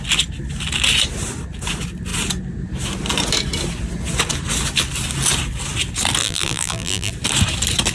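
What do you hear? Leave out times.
Crumpled aluminium foil crinkling and crackling in irregular bursts as gloved hands unfold and handle it.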